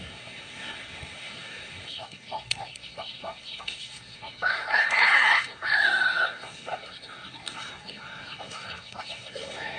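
Chickens clucking with short repeated calls, and a rooster crowing once, loudly, about halfway through.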